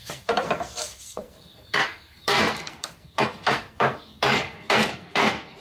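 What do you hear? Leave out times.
Hammer striking a block of wood to knock a cabinet door's glued stile off its rails.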